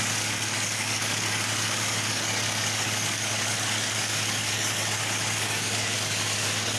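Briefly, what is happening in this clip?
Farmall 806 tractor's six-cylinder engine running at a steady speed, heard up close from the operator's platform.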